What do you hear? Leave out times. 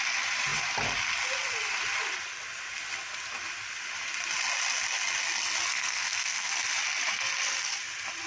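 Spinach sizzling in a wok as it is stir-fried, a steady hiss, with the tongs clicking against the pan now and then as the leaves are turned.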